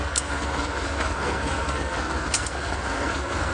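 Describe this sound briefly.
Providence & Worcester GE B39-8E diesel locomotives rolling slowly past with a freight: a steady drone.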